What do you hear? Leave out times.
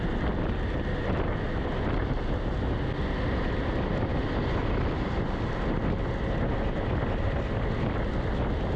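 Wind rushing over the camera microphone of a motorcycle ridden at road speed in the rain, a steady, dense noise that buries the engine.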